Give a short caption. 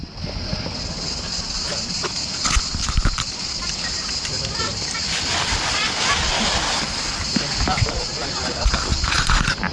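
Camera being handled.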